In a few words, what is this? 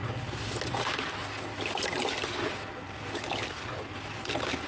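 crumbling cement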